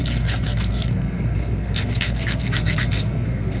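Hands making quick, scratchy rubbing strokes in two runs, with a short pause between them and stopping about three seconds in. A low steady hum lies underneath.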